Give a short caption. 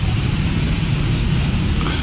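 An insect's steady, high-pitched whistle-like whine, holding one pitch, over a low background rumble.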